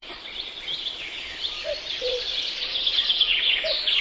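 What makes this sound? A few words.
birds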